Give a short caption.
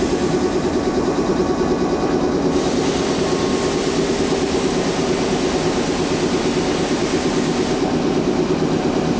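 JR 113 series electric train standing at a station platform, its under-floor equipment running with a steady mechanical hum, while a high hiss comes and goes several times.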